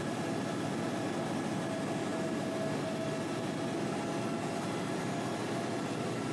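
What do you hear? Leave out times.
Offset plate processor of a computer-to-plate line running: a steady mechanical hum with a few constant whining tones as its rollers carry a plate through and out onto the stacker.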